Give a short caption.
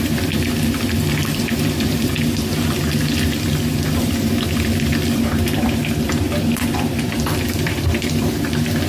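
Chicken pieces frying in oil in a pan, with a steady crackling sizzle over a low hum.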